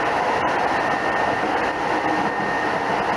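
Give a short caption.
Keisei 3500-series electric commuter train running at speed, heard from inside the passenger car: a steady rolling roar of wheels on rail with a faint high whine.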